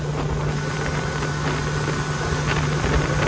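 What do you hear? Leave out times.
Fishing boat's outboard motor running at a steady pitch while the boat is underway.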